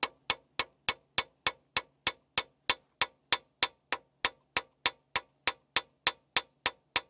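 A hammer rapping rapidly on a broken bolt that has just been welded in the engine, about three sharp metallic strikes a second, each with a high ring that carries between strikes. It is the hammering used to shock a seized broken bolt loose.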